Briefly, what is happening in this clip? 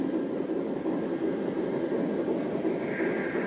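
G-scale model trains running on an outdoor garden railway: a steady rumble of wheels on track with the hum and whine of the locomotive motors.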